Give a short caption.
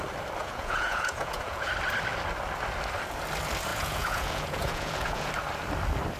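Vehicle driving over a rough unpaved mountain road: a steady rumble of tyres and running gear, with scattered faint clicks and wind noise through the open window.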